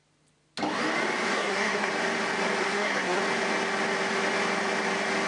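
Sebo automatic X1 upright vacuum cleaner switched on about half a second in: the motor comes up to speed at once and runs steadily, a rush of air with a steady whine over it, sounding okay.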